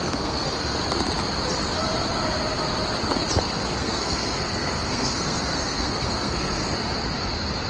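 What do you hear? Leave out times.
A steady, high-pitched chorus of insects chirring without a break, with a few faint short chirps above it.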